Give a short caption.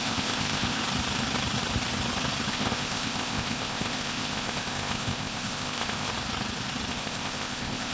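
Homemade motor-driven corn grinder running steadily under load, grinding dried corn and grain into grits with a constant mechanical whir and rattle.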